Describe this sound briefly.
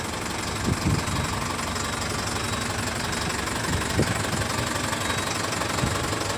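An engine idling steadily, with irregular low rumbles over it.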